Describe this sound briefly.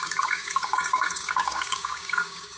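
A thin stream of tap water running into a sink and splashing irregularly over a small bird held in a hand.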